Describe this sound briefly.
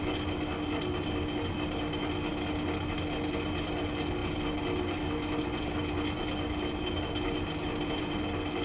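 Metal lathe running steadily as it turns an aluminium silencer body under flowing coolant.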